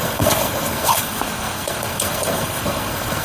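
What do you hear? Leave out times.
Small scattered plastic clicks and scrapes as a thin metal pry tool is worked into the seam of a small snap-fit plastic remote-shutter case.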